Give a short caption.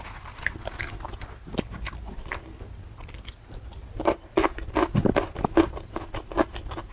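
Close-up chewing and biting of food.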